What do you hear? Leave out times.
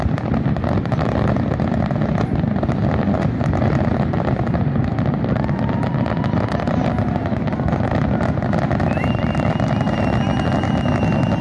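Big fireworks display: a dense, unbroken barrage of bangs and crackles.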